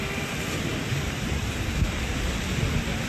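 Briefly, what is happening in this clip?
Rain on a city street: a steady hiss of falling rain over a low, uneven rumble with scattered thumps.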